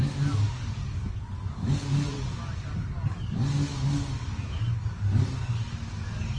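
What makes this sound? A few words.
vehicle engine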